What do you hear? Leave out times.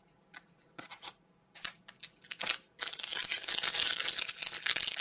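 Light taps and clicks of trading cards being handled and set down.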